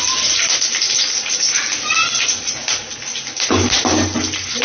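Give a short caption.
Hot oil in an aluminium kadai crackling and sizzling as curry leaves, fenugreek seeds and dried red chillies are tempered in it, with many small sharp pops over a steady hiss.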